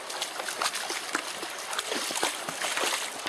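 Shallow river running over stones, with small splashes and knocks as a netted brown trout is handled in the water.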